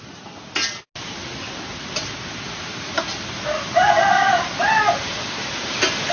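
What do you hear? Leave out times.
Beef frying in a wok.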